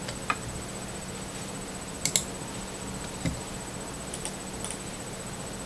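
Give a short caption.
Room tone with a steady low hum, broken by a few faint, irregular small clicks and ticks.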